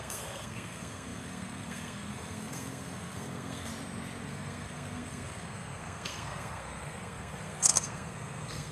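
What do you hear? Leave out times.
Outdoor ambience in two parts. First a quiet, even background with a steady high thin tone and a single click.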